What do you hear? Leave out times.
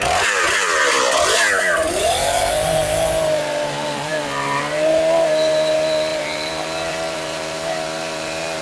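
Stihl MS 661 two-stroke chainsaw just after starting.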